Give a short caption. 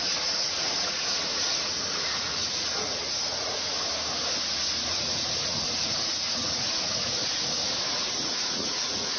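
Kärcher pressure washer running, a steady loud hiss of its high-pressure water jet spraying over the surfaces of a car's engine bay, with the machine's pump hum low underneath.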